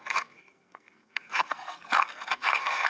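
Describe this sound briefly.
A pig mouthing and chewing an action camera, its teeth and snout scraping and crunching right against the camera in rapid clicks and scratches.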